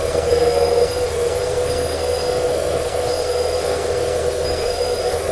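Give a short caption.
A Cessna 152's four-cylinder Lycoming engine and propeller droning steadily at climb power, heard inside the cabin.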